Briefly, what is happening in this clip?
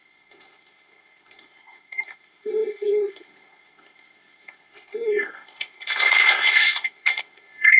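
Computer keyboard typing and clicking in short, scattered bursts.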